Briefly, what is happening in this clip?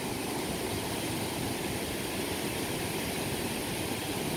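Waterfall cascading down tiered rock ledges.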